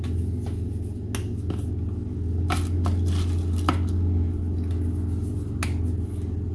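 Hands patting and pressing small balls of flour-tortilla dough flat between the palms and setting them down in a plastic-lined container: a scattering of soft, irregular slaps and taps over a steady low hum.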